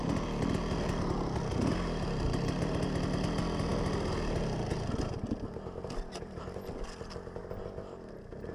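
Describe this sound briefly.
KTM 380 EXC two-stroke single-cylinder enduro engine pulling a steep, rough climb, the revs rising and falling with the throttle.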